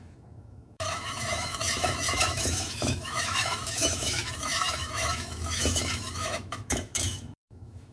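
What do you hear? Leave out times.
Sachets of instant cappuccino powder rustled and emptied into a saucepan.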